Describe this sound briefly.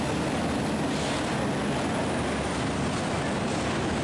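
Diesel freight locomotives running as they pass close by.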